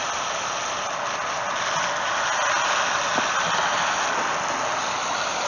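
Garden hose spraying a steady jet of water onto dry soil, a continuous hiss.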